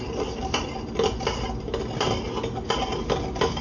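Metal spoon clinking and scraping against the inside of a stainless-steel funnel as it stirs used deep-fryer oil, in irregular strokes about every half second, each clink ringing briefly. The stirring moves the oil over the funnel's screen so it keeps draining instead of clogging with particles.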